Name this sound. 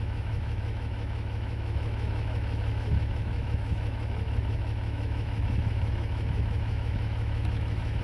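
vehicle engine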